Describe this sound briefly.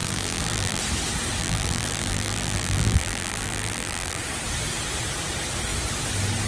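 Heavy rain falling steadily, a dense even hiss, broken by a few brief low rumbles.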